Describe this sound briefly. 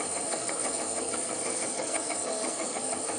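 Milling machine spindle running with a fly cutter while the table power feed traverses the workpiece along the x-axis.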